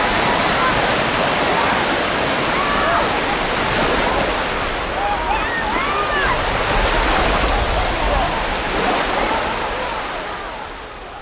Shimen, New Taipei City - Summer beach
桃園縣 (Taoyuan County), 中華民國, 25 June 2012, ~13:00